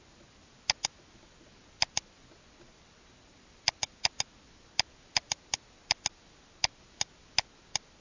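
Sharp clicks of a computer mouse and keyboard, about twenty in irregular runs, some in quick pairs, over faint room hiss.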